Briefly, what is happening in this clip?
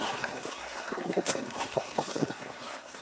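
Lake water sloshing and splashing against the side of an inflatable packraft under way, with many irregular small knocks and splashes.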